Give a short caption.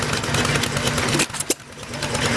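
1920 Amanco 3.5-horsepower hit-and-miss stationary engine running.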